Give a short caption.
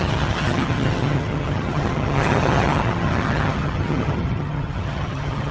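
Loud, continuous rumbling and rushing of storm wind, swelling in a few surges.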